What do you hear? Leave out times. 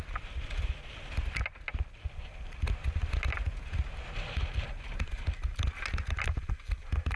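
Mountain bike descending rocky dirt singletrack: wind buffeting the camera microphone as a steady low rumble, with tyres crunching over stones and frequent sharp clicks and clatters from the bike jolting over bumps.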